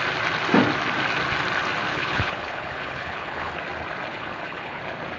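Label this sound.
simmering curry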